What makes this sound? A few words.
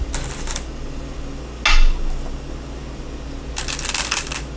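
Go stone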